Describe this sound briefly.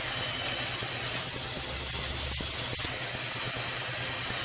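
LEGO loom machine running: its small electric motors and plastic gear trains whir steadily.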